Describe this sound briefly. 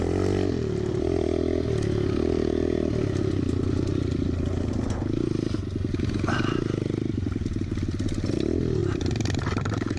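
Kawasaki KLX110 pit bike's small single-cylinder four-stroke engine, heard from the rider's own bike, revving up and down again and again as the throttle is worked over dirt jumps.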